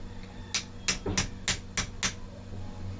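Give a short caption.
Sharp taps of a screwdriver handle striking an airgun's trigger mechanism during assembly.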